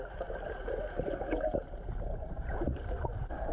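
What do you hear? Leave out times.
Muffled underwater water noise picked up by a camera held below the surface: rushing, gurgling and crackling as a snorkeling swimmer moves through the water, with occasional short swishes.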